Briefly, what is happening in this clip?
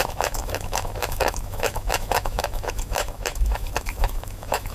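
Chalk being bitten and chewed.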